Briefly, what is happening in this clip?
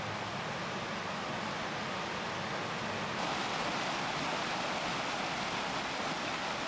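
Water released to wash the village streets, rushing along the paved lane and splashing down stone steps as a steady, even rush.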